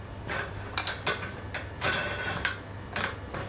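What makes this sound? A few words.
kebab skewer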